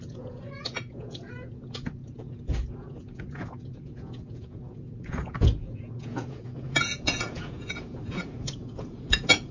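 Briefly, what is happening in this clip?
A person eating a KFC meal close to the microphone: quiet chewing and small clicks.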